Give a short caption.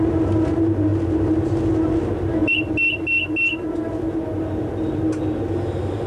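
Diesel shunting locomotive's engine running steadily, heard from inside the cab as a low, even drone.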